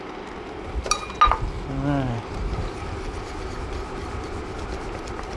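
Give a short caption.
Wire whisk stirring milk into a roux in a metal pan, with faint light ticks against the pan over a steady low hum.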